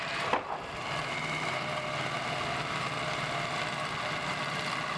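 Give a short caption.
Cordless electric drill running steadily under load as it turns the winch of a ladder-mounted hoist lifting a heavy air-conditioning unit.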